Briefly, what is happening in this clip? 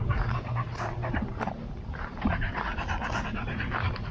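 A dog panting rapidly and hard from exertion on a hot run, over frequent footfalls and a low steady hum.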